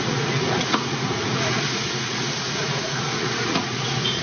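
Steady hiss of a large aluminium idli steamer pot on a gas burner, with a faint knock about a second in as the cloth-lined plate of batter goes into the pot.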